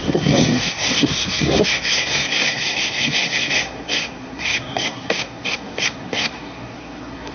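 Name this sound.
brush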